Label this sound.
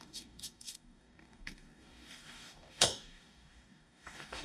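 dental handpiece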